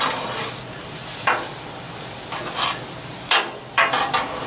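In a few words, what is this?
spatula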